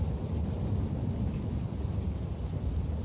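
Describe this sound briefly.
Birds chirping and twittering in many short, high calls throughout, over a steady low background rumble of outdoor noise.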